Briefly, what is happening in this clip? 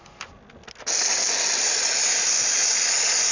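Handheld steam cleaner jetting steam onto car window glass to loosen the tint film's adhesive, a steady hiss.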